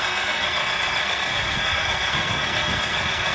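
Homemade electric outboard motor built from an angle grinder, running at a steady speed: a high-pitched motor whine that holds one pitch throughout.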